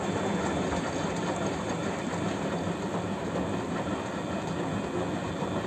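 Samsung WF0800NCE washing machine turning its drum on the drum-clean cycle: a steady mechanical run with a low hum that starts suddenly.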